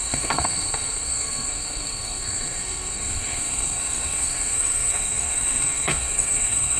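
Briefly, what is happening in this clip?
Steady shrill chorus of night insects such as crickets, with a few sharp crackles and pops from a small wood campfire.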